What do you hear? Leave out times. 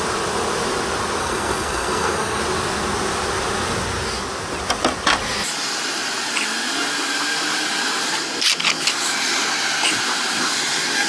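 A captured honey bee swarm buzzing steadily in a cardboard nuc box, with wooden frames knocking against the box as they are set in.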